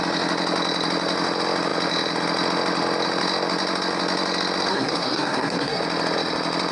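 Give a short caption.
Stihl 029 two-stroke chainsaw engine running steadily. It keeps running because its broken choke/stop lever can no longer switch it off.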